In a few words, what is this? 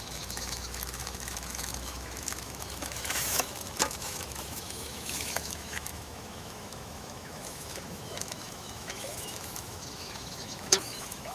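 outdoor ambience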